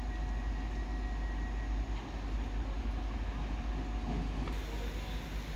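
Pt47 steam locomotive standing after arrival: a steady low rumble and hiss with no distinct beats or strokes.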